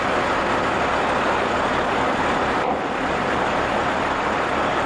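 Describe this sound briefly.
Cummins L10 inline-six diesel engine of a 1997 Freightliner dump truck running steadily with the dump bed raised.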